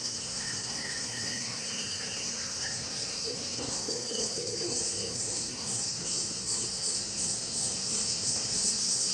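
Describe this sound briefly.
Forest insects chirring.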